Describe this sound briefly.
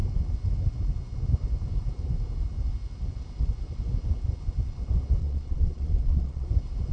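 An uneven low rumble on the microphone with a faint steady high whine.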